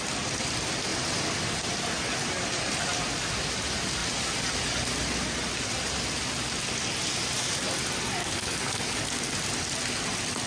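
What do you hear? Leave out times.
Steady rain on a wet city street, an even hiss with scattered small drips and clicks. Traffic and people's voices run underneath.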